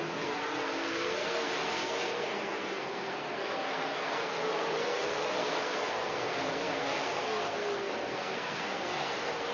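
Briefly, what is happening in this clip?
Several dirt modified race cars with V8 engines running laps together. Their engine notes overlap and rise and fall continuously as the cars go around the track.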